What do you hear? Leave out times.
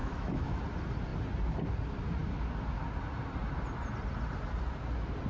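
A train of passenger coaches rolling slowly past as it pulls away behind a Class 03 diesel shunter, with a steady low rumble.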